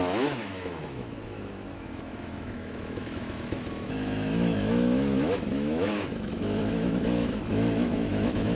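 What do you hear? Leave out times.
300cc two-stroke enduro motorcycle climbing a steep slope, its engine revving up and down repeatedly as the throttle is worked.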